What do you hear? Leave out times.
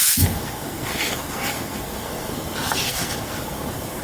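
Hands rubbing and smoothing a glued sheet of patterned paper down onto cardstock. The rubbing comes in two longer stretches, with scattered short taps and paper handling in between.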